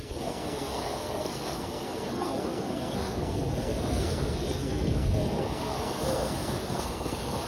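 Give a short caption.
Wind buffeting the microphone on the deck of a moving ferry, over the rush of water alongside the boat. The rushing comes and goes in gusts.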